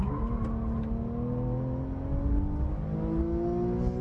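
Porsche 911 Carrera S (991) naturally aspirated 3.8-litre flat-six accelerating hard out of a corner, its pitch climbing steadily through one gear.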